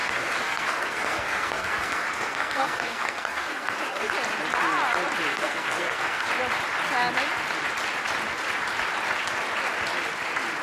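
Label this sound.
applause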